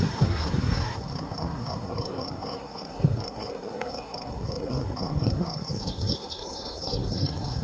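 An insect chirping in a steady, even pulse, about three chirps a second, with a short burst of quick bird chirps about five and a half seconds in. An uneven low rumble runs underneath, with a single knock near the middle.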